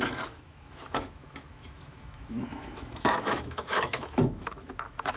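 A pedal assembly being handled and pressed against the car's sheet-metal floor and firewall while its fit is tried: irregular knocks and scrapes, heaviest just after the start and again from about three to four and a half seconds in.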